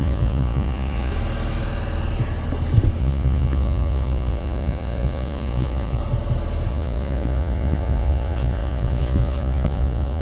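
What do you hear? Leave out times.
Fishing boat's engine running steadily, a continuous low hum.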